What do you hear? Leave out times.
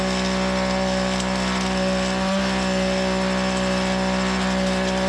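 Small gas engine of a lawn edger running steadily at high speed while edging, with a few brief dips in its note.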